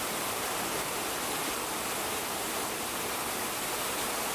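Steady rush of water falling from a large wooden waterwheel and splashing into the pond below.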